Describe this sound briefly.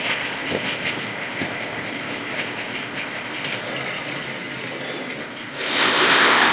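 Model railway trains running on the layout, a steady whirring rush of motors and wheels on track.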